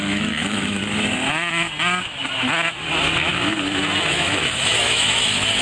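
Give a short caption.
A field of off-road racing motorcycles running together, many engines overlapping, their revs rising and falling over and over.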